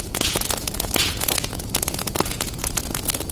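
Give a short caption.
Small wood fire crackling.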